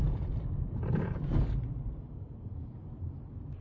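Low, steady road and engine rumble heard inside a moving car's cabin, swelling briefly about one and a half seconds in, then fading down over the last two seconds.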